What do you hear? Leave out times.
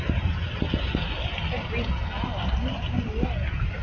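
A distant helicopter heard as a steady low rumble before it comes into view.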